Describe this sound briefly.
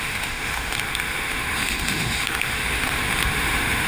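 Bicycle tyres hissing and spraying on a rain-soaked road while riding, with many scattered sharp ticks over the steady hiss.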